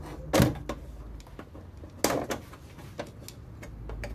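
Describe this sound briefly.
Sharp plastic clicks and knocks, several spread out, as a TV LCD panel's plastic frame is pressed and pried off its snap-fit clips by hand.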